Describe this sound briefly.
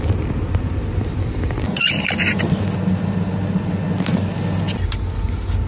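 Plastic labware being handled: sharp clicks and taps in a few short clusters, over a steady low hum.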